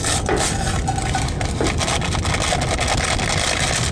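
A spoon stirring and scraping in a metal pot on a camp stove: a rapid run of clicks and scrapes, over a steady low rumble.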